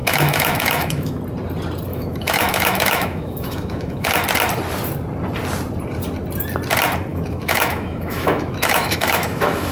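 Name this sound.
camera shutter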